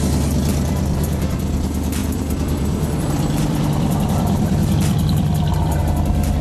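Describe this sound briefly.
1992 Pontiac Trans Am GTA's 5.0 V8 idling steadily, heard from its dual exhaust tips.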